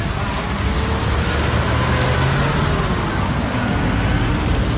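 Steady road traffic: car and pickup engines running and tyres rolling on asphalt close by.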